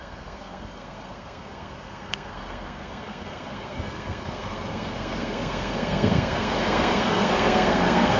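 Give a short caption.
TransPennine Express Class 185 Desiro diesel multiple unit passing close by.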